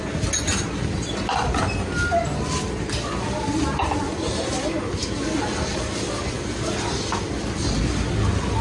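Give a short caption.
Ceramic bowls and utensils clinking as a vendor puts toppings into soup bowls.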